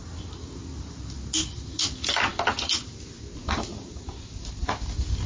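About half a dozen sharp, irregular plastic clicks and taps as hands fit parts back onto a Husqvarna 460 Rancher chainsaw around its fuel tank, after a fuel-filter change.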